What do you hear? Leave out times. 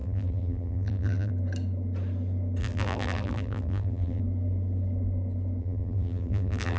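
Aluminium foil crinkling as plastic popsicle sticks are pushed through the foil covering glass tumblers, in three short rustles.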